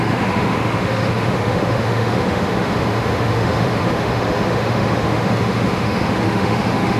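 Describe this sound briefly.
Steady drone of a running Cummins QSM11 inline-six diesel genset in a ship's engine room, a constant hum that holds one even speed throughout.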